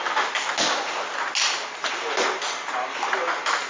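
Table tennis rally: the ball clicks sharply off the paddles and table, a strike about every three-quarters of a second, with the strongest clicks in the first two and a half seconds.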